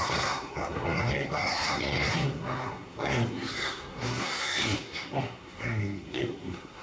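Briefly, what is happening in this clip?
A group of Large White, Camborough and TN70 piglets grunting constantly and irregularly.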